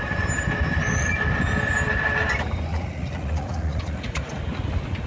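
Railroad crossing warning bell ringing as one steady high tone while the gates go up, stopping about two and a half seconds in, the sign that the crossing is clearing. A low rumble runs underneath throughout.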